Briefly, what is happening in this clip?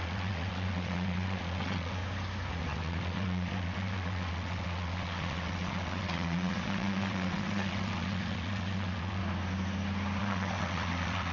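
Caterpillar wheel loader's diesel engine running steadily under load, its pitch stepping up and down as it revs while working, with a mobile screening plant running alongside.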